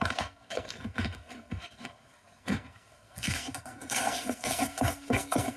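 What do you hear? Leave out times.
A utensil clacking and scraping against a stainless-steel mixing bowl as a salmon croquette mixture is stirred: a few scattered knocks first.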